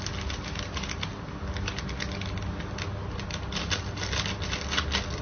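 Foil packet of flan powder crinkling and crackling in the hands as it is squeezed and shaken to empty the powder into a bowl, in quick irregular clicks that get denser toward the end.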